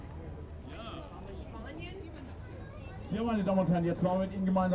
neoscenes: solid-state hurdy-gurdy